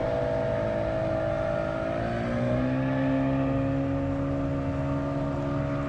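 Boat's outboard motor running steadily, its engine speed rising slightly about two and a half seconds in.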